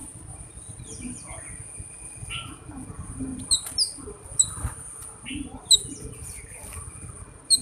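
Birds chirping: about six sharp, short chirps starting about three and a half seconds in, with softer squeaky calls sliding downward between them, over a steady high-pitched whine.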